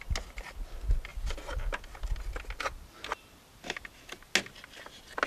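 Plastic trim tabs and clips clicking and knocking as a plastic cowl panel is pried loose with a flathead screwdriver and handled. The sharp clicks come irregularly, with low thuds in the first half.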